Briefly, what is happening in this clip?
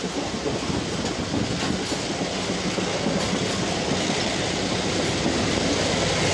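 Riding in a metre-gauge passenger coach: steel wheels clattering over the rail joints, with the steady hum of the diesel locomotive ahead.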